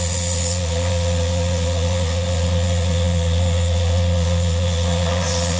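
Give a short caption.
WARSM-DP5000L computerised panel saw running in automatic mode on 18 mm particleboard, with its dust extraction: a loud, steady hum carrying a constant mid-pitched tone.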